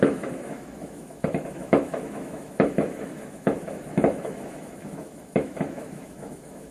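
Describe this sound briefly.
Fireworks exploding.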